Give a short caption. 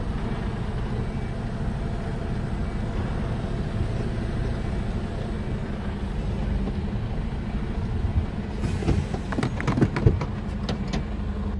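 Truck engine running steadily.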